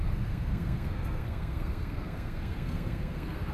Linhai 2nd Rd., Gushan Dist. - walking on the Road
walking on the Road, Traffic Sound, Various shops voices
Sony PCM D50+ Soundman OKM II
Kaohsiung City, Taiwan, 21 May 2014